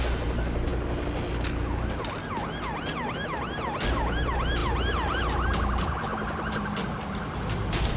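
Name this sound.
siren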